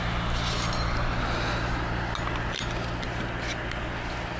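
Riding a bicycle on an asphalt road: a steady rush of tyre and wind noise, with two sharp clicks about half a second apart a little past the middle.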